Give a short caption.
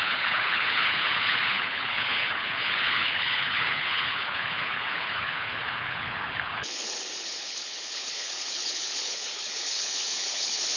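Steady rush of sea surf breaking and foaming over a rocky shore, swelling and easing.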